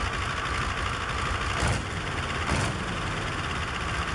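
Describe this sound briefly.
A 1941 Guiberson T1020 nine-cylinder, 1021-cubic-inch radial diesel engine running steadily.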